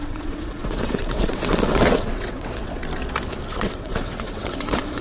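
Electric drift trike riding over bumpy ground: a faint steady electric motor whine, a rush of noise about one and a half seconds in, and scattered knocks and rattles from the bumps.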